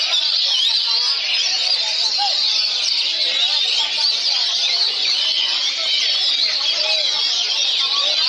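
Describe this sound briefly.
Many caged oriental magpie-robins (kacer) singing at once in a dense, unbroken tangle of overlapping whistles, chirps and warbles.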